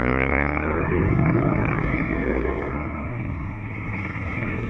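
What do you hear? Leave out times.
Vintage and classic motorcycles riding past one after another, engines revving as each pulls away. The sound swells each time a bike goes by close.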